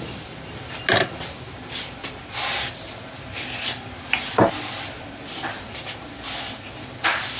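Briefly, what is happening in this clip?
Kitchen bowls being handled while flour is tipped from a small bowl into a stainless steel mixing bowl: soft scraping and tapping, with two sharp knocks of a bowl against the scale or mixing bowl standing out.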